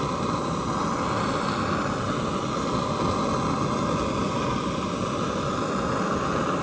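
Small BRS gas-canister backpacking stove burner running with a steady, even hiss under a nonstick frying pan as a pancake cooks.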